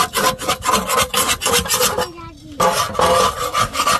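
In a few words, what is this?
scraping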